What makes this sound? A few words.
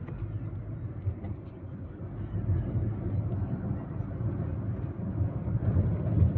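vehicle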